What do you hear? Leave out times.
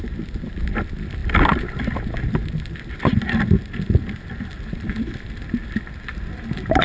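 Underwater sound picked up through a GoPro's waterproof housing during a freedive: faint water noise with several short, loud bursts of gurgling and bubbling.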